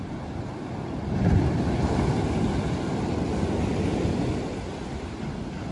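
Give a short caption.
Sea waves breaking over rocks and washing up a sandy beach.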